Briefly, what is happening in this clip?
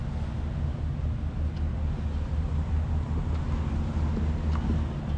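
Steady low engine hum and road noise heard from inside a moving road vehicle.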